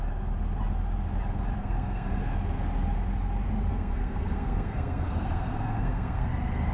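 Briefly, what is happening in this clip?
Motorcycle on the move in city traffic: a steady loud rumble of wind and the Bajaj Avenger 220's single-cylinder engine running, with other traffic around.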